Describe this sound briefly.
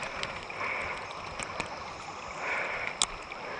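River water running over rocks.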